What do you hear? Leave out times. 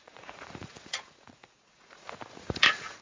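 Handling noises from hands-on work: scattered sharp clicks and knocks.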